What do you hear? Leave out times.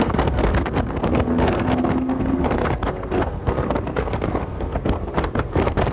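Heavy wind buffeting on the microphone over the engine and road noise inside a Porsche driven at track speed.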